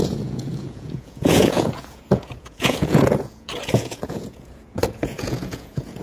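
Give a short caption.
Wide plastic snow pusher on a wooden handle scraping and shoving snow in a string of irregular strokes, with boots crunching in the snow close by.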